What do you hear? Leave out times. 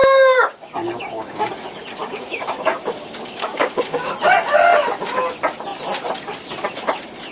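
A rooster crowing.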